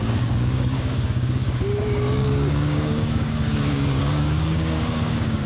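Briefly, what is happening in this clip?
Apollo RFZ pit bike's small single-cylinder four-stroke engine, fitted with a 150cc swap, running under throttle while riding, its pitch rising and falling as it revs up and eases off.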